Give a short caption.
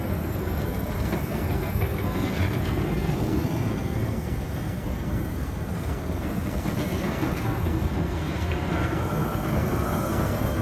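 Container freight train's wagons rolling past at close range: steady wheel-on-rail noise that goes on without a break.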